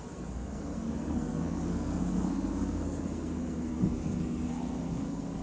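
A motor vehicle's engine hum that grows louder about a second in and then holds steady.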